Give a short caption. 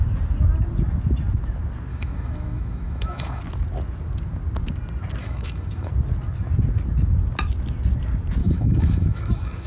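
Water sloshing against a dock.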